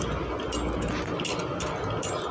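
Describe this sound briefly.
Scattered light clicks and clinks as someone walks, from footsteps and small handling noises, over a low steady hiss.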